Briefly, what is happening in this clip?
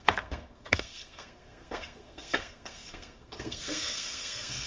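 A kitchen knife chopping food on a wooden cutting board in irregular runs of knocks.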